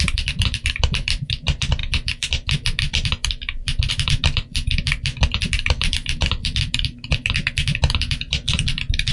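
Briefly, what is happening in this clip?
Continuous fast typing on a TG67V3 mechanical keyboard with Kinetic Labs Latte linear switches and Chalk cherry-profile dye-sub PBT keycaps: a dense, unbroken stream of keystrokes.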